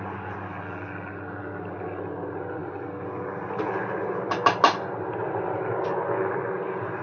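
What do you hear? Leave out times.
An engine running steadily with a low, even hum.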